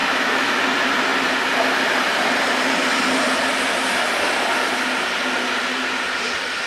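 Passenger coaches of a train rolling past on the track: a steady noise of wheels on rail that eases slightly toward the end as the last coaches go by.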